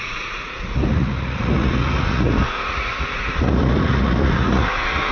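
Wind buffeting the microphone in irregular gusts over the steady running of a Yamaha NVX scooter's engine while riding on the road.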